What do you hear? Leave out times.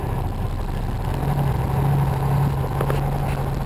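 Semi truck's engine running steadily at highway speed with road noise inside the cab, picked up by a built-in mic.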